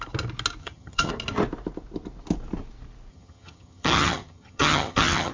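Plastic clicks and knocks as the hand blender's motor unit and lid are fitted onto the chopper bowl, followed about four seconds in by several short, loud rasping bursts.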